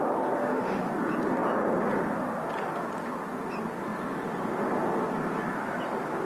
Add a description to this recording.
Recording made at 22:00 using a shotgun microphone, cloudy, a lot of planes flying over head in various directions (Too and from Heathrow airport?) It has been raining all day, but now its calmer but there are still grey clouds above.